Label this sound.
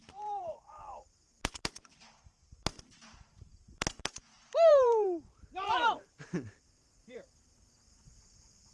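shotgun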